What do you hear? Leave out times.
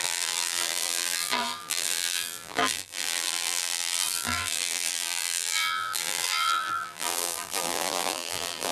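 Small white gravel tipped from a metal wheelbarrow and spread with a spade around the foot of a post: long rattling pours of stone with clinks and scrapes, broken by short pauses.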